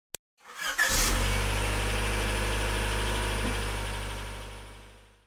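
A single click, then a car engine cranks, catches with a brief rev about a second in, and settles into a steady idle that fades away near the end.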